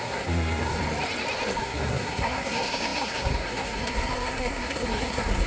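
Goat herd bleating faintly in the distance, with a few short low rumbles.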